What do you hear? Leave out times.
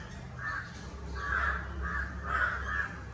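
Crows cawing in quick runs of harsh, repeated calls.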